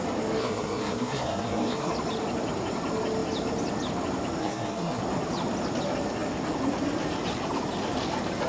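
Steady low rumble of distant city traffic heard across a valley, with a faint engine-like hum in it. Short, high bird chirps come through every so often.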